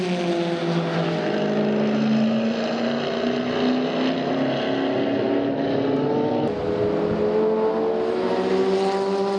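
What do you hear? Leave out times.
Porsche 962C Group C race car's twin-turbocharged flat-six engine heard over several passes, its note falling in pitch as it goes by and rising again as it accelerates. The sound jumps abruptly several times where clips are joined.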